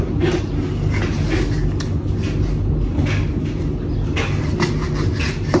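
Eating sounds close to the microphone: chewing, with irregular small crunches and clicks as food is handled in a bowl.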